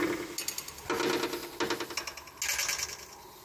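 Ratchet wrench clicking in three quick bursts of rapid ticks, about a second apart, as it is worked back and forth.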